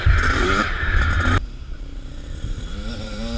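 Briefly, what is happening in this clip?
Dirt bike engine heard from the rider's helmet camera, revving and changing pitch, with wind buffeting the microphone.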